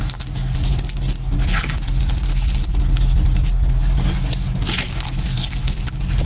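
Hands squeezing and kneading wet gym chalk paste mixed with crumbly chalk chunks and glitter: soft squishes and crumbling crunches in uneven bursts about once a second, over a steady low hum.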